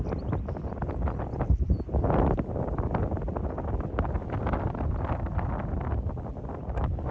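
Strong gusty wind buffeting the microphone, a low rumbling rush that swells and falls, strongest about one and a half to two and a half seconds in.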